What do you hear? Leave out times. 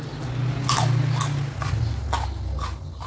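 A person chewing and crunching food close to the microphone, with many sharp crunches.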